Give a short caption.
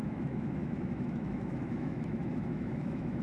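Steady cabin noise of a jet airliner in cruise, the even low drone of engines and airflow heard from inside the cabin.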